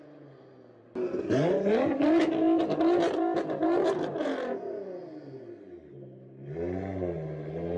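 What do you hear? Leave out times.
Nissan GT-R R35's 3.8-litre twin-turbo V6 revving and accelerating hard through its exhaust.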